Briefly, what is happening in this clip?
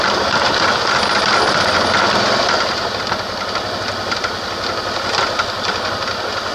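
Many small clicks, knocks and rattles of a motorcycle and its mounted camera jolting over a rough, rutted dirt road, over a steady hiss.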